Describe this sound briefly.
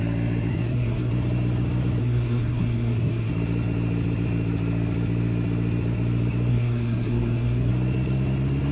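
Turbocharged four-cylinder engine of a 1987 Chrysler Conquest running at a steady idle.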